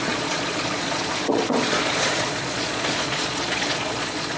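Chicken and sea cucumber in a reduced soy-based sauce simmering in a pan over medium heat: a steady, soft bubbling sizzle. About one and a half seconds in come two quick knocks, the loudest sounds here.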